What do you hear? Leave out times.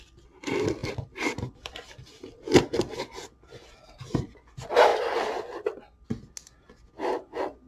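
A cardboard shipping box being handled and cut into with a folding knife: irregular scrapes, rubs and knocks against the cardboard.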